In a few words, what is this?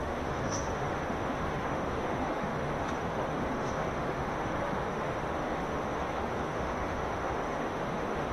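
river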